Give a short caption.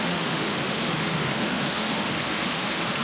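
Waterfall pouring into a pool: a steady, loud rushing of falling water.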